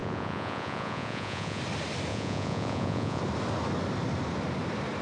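Sea waves breaking on a sandy beach: a steady rush of surf that swells about two seconds in.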